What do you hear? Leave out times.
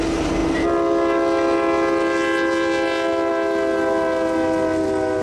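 Freight locomotive's multi-note air horn sounding in long blasts.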